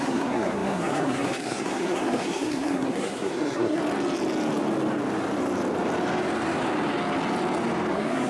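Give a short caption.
Several short-track race trucks running hard around the oval, engines at racing speed, their pitch sliding down again and again as one truck after another goes past.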